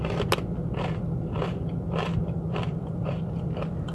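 Steady low engine hum inside a car cabin, with a run of soft crunching noises about three a second over it.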